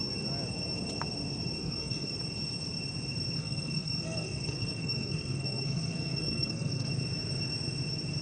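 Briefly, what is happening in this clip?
Steady high-pitched insect drone, one unbroken even tone.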